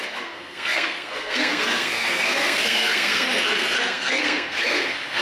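Losi LMT electric RC monster trucks launching and racing on a slick concrete floor. The loud sound starts suddenly: the motors whine, rising and falling in pitch with the throttle, and the tyres squeal.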